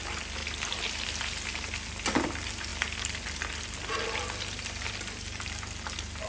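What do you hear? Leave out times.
Breadcrumb-coated prawns and curry leaves deep-frying in hot oil: a steady bubbling sizzle with scattered crackles.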